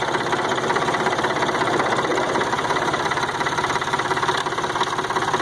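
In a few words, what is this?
tractor engine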